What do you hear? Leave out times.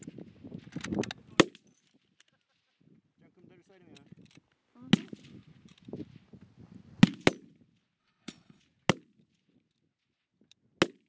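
Rifle shots from a firing line.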